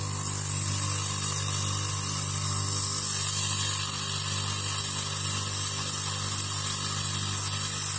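Small lathe motor running steadily, with a steady hiss from sandpaper held against the spinning cork float body.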